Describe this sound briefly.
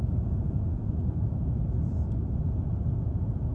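Airbus A350-900 cabin noise during the climb-out after takeoff: a loud, steady low rumble of its Rolls-Royce Trent XWB engines and rushing air, with no breaks.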